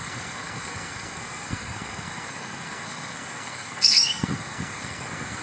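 A caged canary gives one short burst of a few quick rising chirps about four seconds in, over a steady background hiss.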